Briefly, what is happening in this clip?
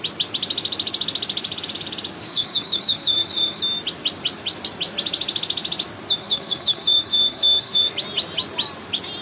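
Caged canary singing.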